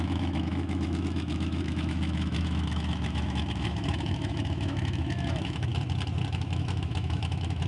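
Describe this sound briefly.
Mega truck engine revving and running hard under racing load, its pitch rising and falling with the throttle.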